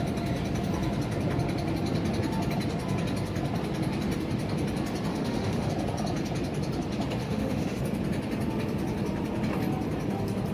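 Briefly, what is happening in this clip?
Railway station ambience.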